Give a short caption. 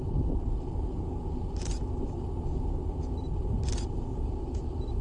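Steady low rumble of wind buffeting and handling noise on a walking action camera.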